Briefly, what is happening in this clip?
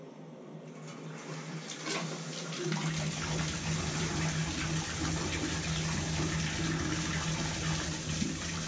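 Water jetting from an open copper tub-spout stub into a bathtub, blowing debris out of a newly installed Moen Posi-Temp shower valve.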